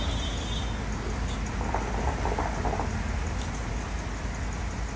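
Hookah (hukka) bubbling as the smoker draws on it, a steady low gurgling rumble from the water base.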